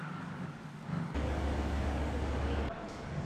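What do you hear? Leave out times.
Mercedes-AMG GT S drifting: its twin-turbo V8 revs up and down again and again while the tyres squeal.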